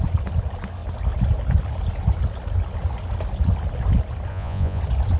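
Water splashing and trickling steadily down the tiers of a garden fountain, with a fluctuating low rumble underneath.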